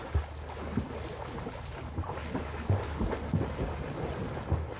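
A swimmer kicking and stroking through pond water, making a series of irregular splashes over a steady hiss.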